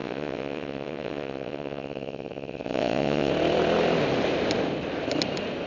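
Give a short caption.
Dirt bike engine being ridden hard, its pitch rising and falling again and again as the throttle is opened and shut, with rattling and knocks from the bike over rough, rocky ground.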